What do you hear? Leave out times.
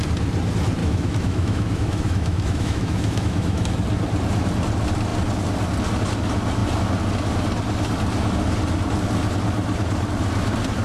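TU7 narrow-gauge diesel locomotive's V12 diesel engine running steadily under way, heard from inside the cab.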